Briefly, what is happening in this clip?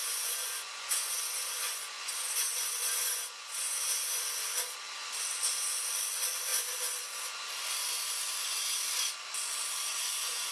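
Turning tool cutting a spinning maple blank on a wood lathe: a continuous scraping, shaving sound, with short breaks as the tool comes off and back onto the wood.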